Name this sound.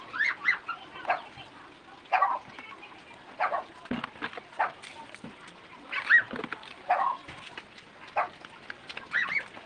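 animal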